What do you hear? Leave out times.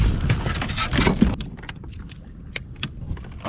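Handling noise as a netted fish is brought aboard a plastic kayak in a rubber landing net.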